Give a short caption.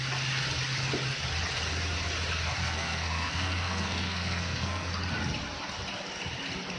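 Model train rolling past on the layout track: a steady whirring hiss of wheels on rail.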